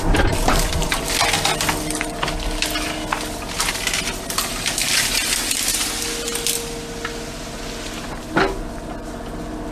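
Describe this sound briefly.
Kubota mini excavator's diesel engine running, its note swelling and easing as the hydraulics are worked, while the bucket and thumb dig and rake through brush. Repeated sharp cracks and knocks of branches and the bucket are heard, with stretches of scraping and rustling.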